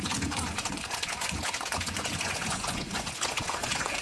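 A steady low rumble with faint, indistinct voices underneath.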